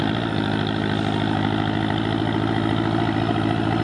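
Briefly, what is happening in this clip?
An off-road vehicle's engine running steadily.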